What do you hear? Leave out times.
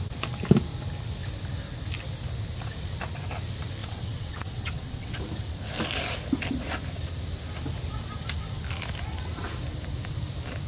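Steady chirring of crickets.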